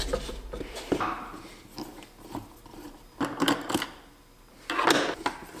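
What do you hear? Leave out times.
Plastic housing of a Rosewill food dehydrator being handled and taken apart with a hobby knife and a screwdriver: irregular spurts of scraping, clicking and knocking on the plastic.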